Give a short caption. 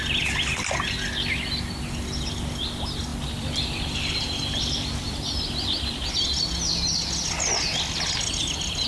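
Several wetland birds singing and calling in short, busy phrases, over a steady low rumble.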